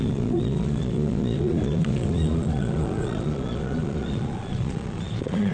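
A small bird chirping over and over, short high calls about two a second, over faint outdoor background noise, with one sharp click about two seconds in.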